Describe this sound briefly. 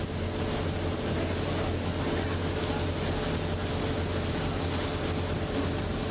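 Boat engine running steadily under way, a constant low hum, with wind buffeting the microphone.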